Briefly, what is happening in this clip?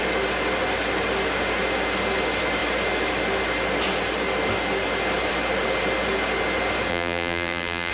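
MBO T49 buckle paper folder running at full speed, feeding and letter-folding sheets with a steady hiss and a high whine.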